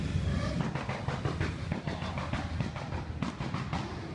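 A procession of motorcycles riding past, their engines making a steady low rumble. From about a second in, a nearby bike's exhaust adds a quick, even pulsing.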